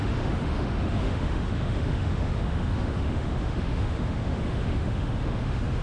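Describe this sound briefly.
A bass boat under way: the outboard motor drones beneath heavy wind buffeting on the microphone and rushing water.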